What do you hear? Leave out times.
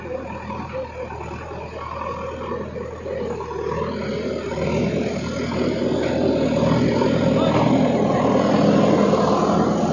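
Diesel engine of a backhoe loader running steadily.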